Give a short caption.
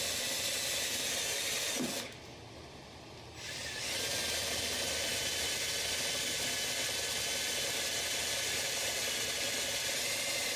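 Cordless drill with a 5/16-inch bit enlarging 1/8-inch pilot holes in a steel fender.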